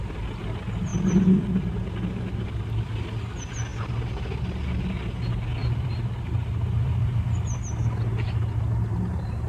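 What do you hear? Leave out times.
Steady low hum of a motor vehicle's engine or road traffic.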